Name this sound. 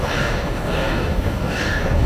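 breathing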